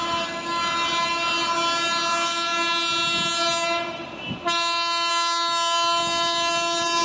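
Electric locomotive's air horn sounding a long, loud blast, a short break about four and a half seconds in, then a second long blast that stops near the end.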